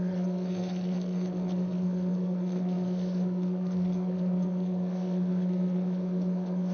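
Steady low hum: one unchanging tone with a few overtones above it.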